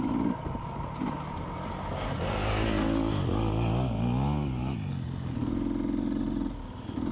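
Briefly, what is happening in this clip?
Two-stroke enduro dirt bike engine under the rider.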